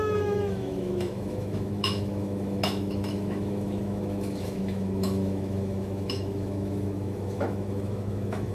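A spoon clinking and scraping against a plastic toddler's plate, in scattered single clinks, the sharpest two about one and a half and two and a half seconds in. At the start a toddler gives a short sung-out vocal sound that rises and falls in pitch.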